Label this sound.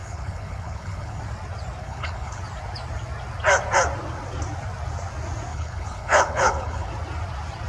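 dog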